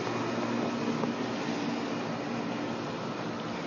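Steady outdoor background hum with a hiss of noise and no distinct events, like a distant machine or air-conditioning unit running.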